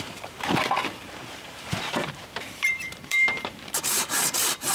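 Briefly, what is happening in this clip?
Wooden sticks being handled, knocked together and cracked: a long series of sharp wooden knocks and snaps with rustling between them.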